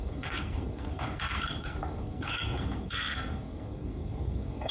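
A spoon scraping and clinking against a small bowl and a metal cake pan as melted butter is spooned into the pan: faint, scattered scrapes and light clicks.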